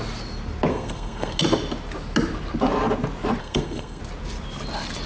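Alternator knocking and scraping against the engine and its mounting bracket as it is worked into place by hand: several sharp, uneven knocks, the loudest about one and a half seconds in.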